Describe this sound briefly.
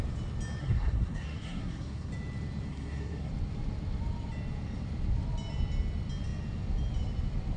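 Car engine running steadily, a low rumble throughout.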